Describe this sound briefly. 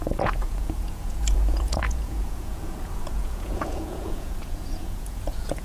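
Close-miked mouth sounds of sipping a sakura milk pudding Frappuccino through a straw: wet sucking and chewing of the soft drink and pudding, with three sharp mouth clicks spread through it.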